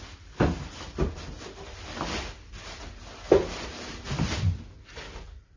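Rustling and handling noise as small objects are rummaged through and picked up, with a few light knocks.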